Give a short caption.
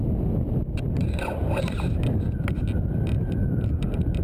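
Wind rushing over an action camera's microphone in paragliding flight, a loud steady rumble.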